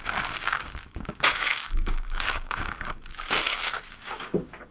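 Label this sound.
card pack wrapper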